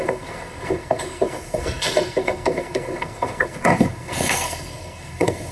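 Light ticking and rubbing of a refrigerator's threaded front adjustment foot being unscrewed by hand. About three and a half seconds in comes a single sharp knock, with a lighter one a second and a half later.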